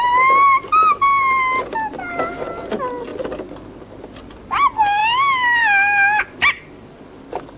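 A young child's high wordless singing: two long held phrases, the first stepping down in pitch near its end, the second a wavering held note, followed by a short yelp.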